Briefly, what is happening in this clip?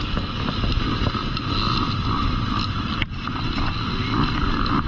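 A pack of dirt bike engines running hard and accelerating.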